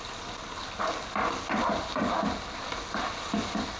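Diced bacon sizzling steadily in a large frying pan. From about a second in, a utensil stirs it in a run of about eight quick scrapes and knocks against the pan.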